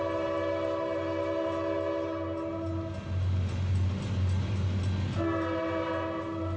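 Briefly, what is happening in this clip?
Air horn of an approaching freight train's lead diesel locomotive, an ex-CSX GE C40-8, sounding for a grade crossing.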